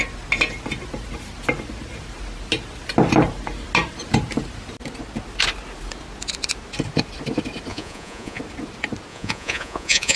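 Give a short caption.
Irregular small metal clicks, taps and scrapes as a wooden handle is fitted onto a chrome-plated iron's metal bracket and its screws are turned with a screwdriver.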